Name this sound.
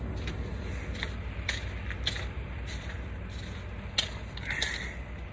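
footsteps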